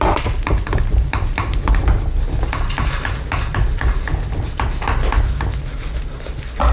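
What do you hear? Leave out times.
Kitchen utensils clicking and scraping against dishes: an irregular run of small taps and scrapes.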